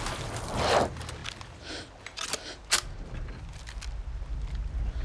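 Water splashing as a body is hauled out of rough sea, then the sea's low rumble under a series of sharp metallic clicks and knocks, hands and feet on a metal buoy ladder, with a loud knock near the end.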